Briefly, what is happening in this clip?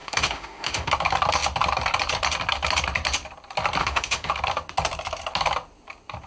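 Typing on a computer keyboard in quick bursts of keystrokes with short pauses between them.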